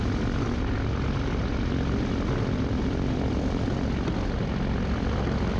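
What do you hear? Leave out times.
Weight-shift trike's propeller engine running steadily, with wind rush, as the trike rolls along the runway.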